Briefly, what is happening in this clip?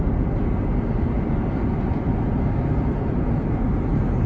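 Rushing river water, a steady hiss.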